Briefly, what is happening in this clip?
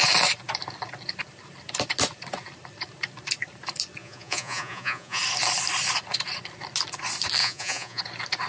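Close-up eating sounds of spicy instant fried noodles with melted cheese: irregular slurps and chewing.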